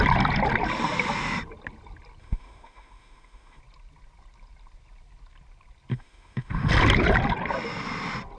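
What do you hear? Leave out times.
Scuba diver's exhaled breath bubbling out of the regulator underwater.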